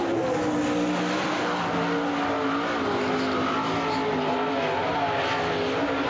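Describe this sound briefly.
A pack of dirt late model race cars' V8 engines racing at speed round a dirt oval, the engine note rising and falling as the cars pass through the turns and down the straights.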